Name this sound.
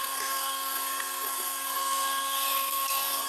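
hand mixer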